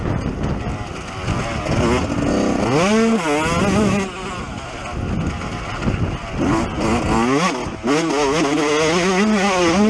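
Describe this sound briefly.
A 2019 Yamaha YZ125's two-stroke single-cylinder engine being ridden hard, revving up and dropping back again and again as the throttle is worked through the turns and straights. The pitch climbs and falls continually, and the throttle is chopped briefly a few times.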